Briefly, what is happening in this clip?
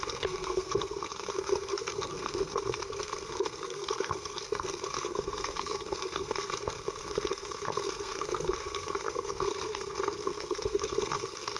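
Underwater sound picked up through a camera's waterproof housing: a steady, muffled rushing of water with scattered small clicks and crackles.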